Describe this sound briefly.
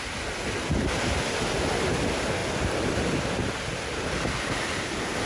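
Small sea waves splashing and washing over a large plastic pipe lying in the shallows, with wind buffeting the microphone.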